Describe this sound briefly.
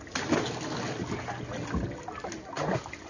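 Shallow pond water sloshing and splashing as live fish are tossed into the pond and scooped from a drum of water.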